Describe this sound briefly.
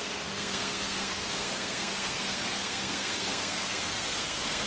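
Rushing water of a small woodland waterfall cascading down a rocky gully: a steady, loud hiss.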